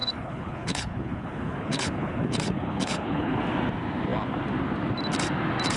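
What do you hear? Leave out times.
Airbus A330 Voyager airliner on final approach with landing gear down, its Rolls-Royce Trent 700 turbofans growing steadily louder as it nears and passes overhead.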